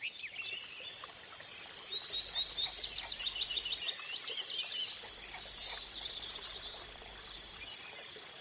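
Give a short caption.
Chorus of frogs and insects.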